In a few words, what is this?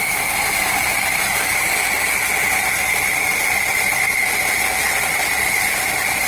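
coffee grinder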